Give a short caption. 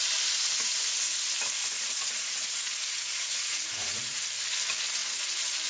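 New York strip steak sizzling steadily in foaming butter and oil in a nonstick frying pan, with a spoon scraping and scooping in the pan now and then as the butter is basted over the meat.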